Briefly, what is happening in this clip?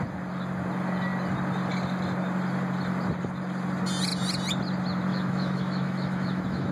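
Birds chirping over a steady low hum and outdoor rushing noise.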